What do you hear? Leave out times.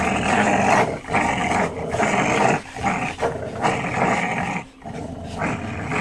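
Several dogs growling almost without a break while tugging together on a rope toy: play growling in a three-way game of tug-of-war.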